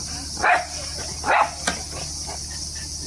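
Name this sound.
dog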